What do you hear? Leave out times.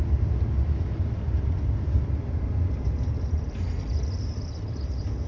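Steady low drone of a truck's engine and tyre rumble on a snow-packed gravel road, heard from inside the cab.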